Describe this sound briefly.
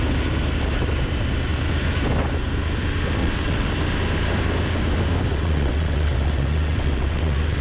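BMW F850GS Adventure's parallel-twin engine running under way, a steady low drone mixed with wind rush.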